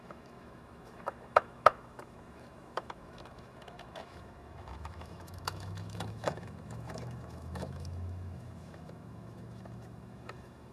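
Sharp clicks and knocks of bolts and hand tools being handled in an engine bay, the two loudest close together about one and a half seconds in. A faint low hum comes in midway and fades out again.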